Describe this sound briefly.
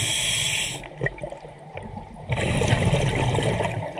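Scuba diver breathing through a demand regulator: hissing inhalations alternate with rumbling, bubbling exhalations, about six slow breaths.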